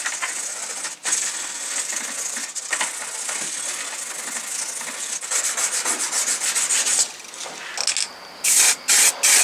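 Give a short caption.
Hand sanding of a die-cast model car body.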